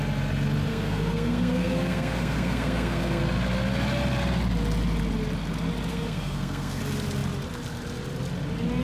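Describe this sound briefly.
Cesab Drago 350 forklift's combustion engine running under way.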